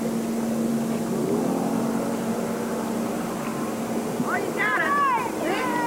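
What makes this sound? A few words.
motorboat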